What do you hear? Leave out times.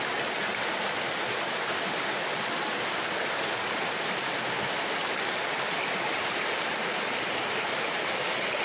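Shallow mountain river rushing over a small rocky cascade.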